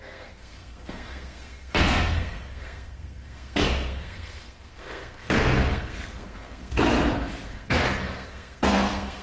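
Seven heavy thuds, starting about two seconds in and coming every one to two seconds, each ringing out briefly off hard cinderblock walls: blows landing in a staged beating.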